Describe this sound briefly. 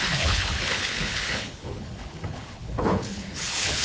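A long wooden pole scraped across a dirt floor in two long strokes.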